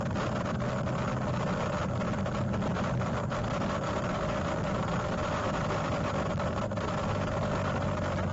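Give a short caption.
Quad bike (ATV) engine running under way, heard from on board, loud and close.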